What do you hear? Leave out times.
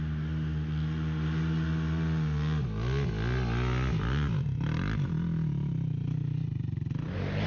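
Sport ATV engine running hard on a sand dune, the revs rising and falling.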